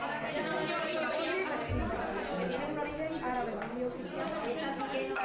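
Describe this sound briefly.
Chatter of many students talking at once in a classroom.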